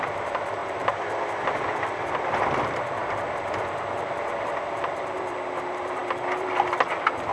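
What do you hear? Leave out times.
VW T5 California van rolling slowly over an unpaved gravel and dirt track.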